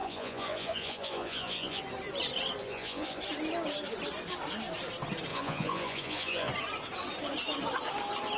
Epitomizing the citys density are these birds, squeezed into cages. There are chicken, chicks, geese, pidgeons, parakeets and partridges, not for ornithological pleasure alone...